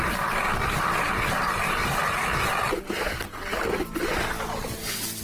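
Hand ice auger's blades cutting through the ice as it is cranked: a steady grinding scrape that breaks up about two and a half seconds in into a few uneven scrapes and knocks as the auger is worked out of the hole.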